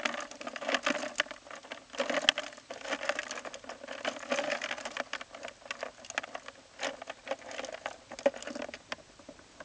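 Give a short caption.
Rustling and crackling.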